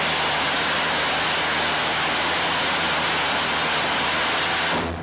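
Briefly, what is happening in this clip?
A ship-launched anti-aircraft missile firing.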